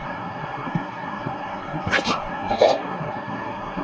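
Sheet-metal cover of a Commodore 2031 disk drive being lifted open: a click at the start, then two short scrapes a little over two seconds in.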